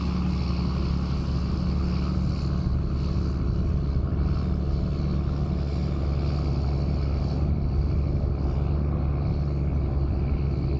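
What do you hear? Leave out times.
John Deere 7810 tractor's six-cylinder diesel engine running steadily while pulling a spring-tine cultivator.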